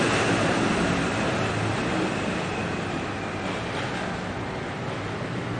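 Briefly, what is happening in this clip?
Road traffic.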